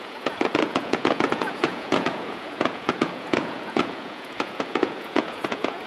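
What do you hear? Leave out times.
Aerial firework shells bursting in a rapid barrage.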